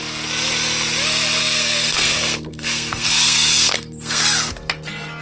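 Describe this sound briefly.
Cordless drill running a small twist bit into a wooden board, boring a pilot hole.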